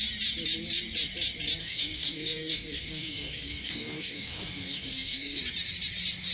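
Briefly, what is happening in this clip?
Insect chorus.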